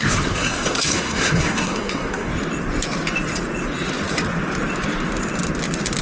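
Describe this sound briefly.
Kindling catching and crackling in the open firebox of a small camp wood stove.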